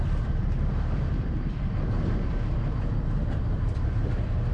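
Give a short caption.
A small fishing boat's engine and deck machinery run with a steady low drone.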